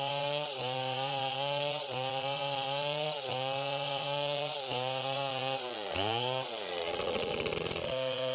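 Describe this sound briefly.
Two-stroke chainsaw at full throttle ripping a log lengthwise.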